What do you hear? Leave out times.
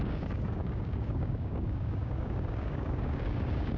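Wind buffeting the microphone over the steady running of a KTM 1290's V-twin engine on the move at moderate speed, the engine note rising and falling a few times as the rider works through the bends.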